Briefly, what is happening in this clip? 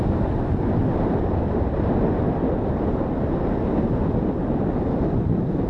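Wind rushing over the microphone of a camera on a moving motorcycle.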